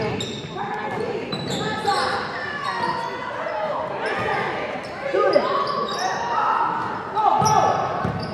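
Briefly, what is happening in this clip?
Basketball being dribbled on a hardwood gym floor, with voices of players and spectators calling out, all echoing in a large gym.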